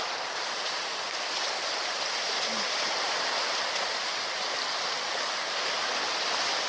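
Steady hiss of sea surf washing on the shore, even in level throughout.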